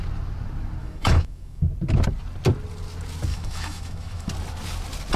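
The driver's door of a 2004 Mercury Grand Marquis slams shut, followed by a few lighter knocks, and slams shut again near the end. A steady low rumble sits under the first slam and returns near the end.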